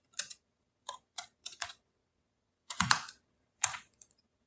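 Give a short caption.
Typing on a laptop keyboard: irregular key taps and clicks, with a few heavier strokes.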